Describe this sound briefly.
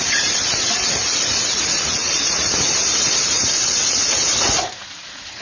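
Chopped okra frying in hot oil in a kadai while it is added and stirred with a spoon.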